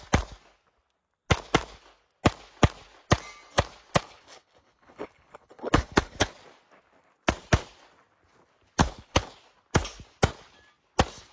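Pistol shots on a competition stage: about twenty sharp cracks fired mostly in quick pairs and triples, with pauses of about a second between strings as the shooter moves between positions.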